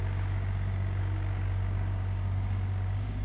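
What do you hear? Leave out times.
Takeuchi TB235-2 mini excavator's diesel engine running steadily under hydraulic load while the machine uses its bucket to pull itself out of mud.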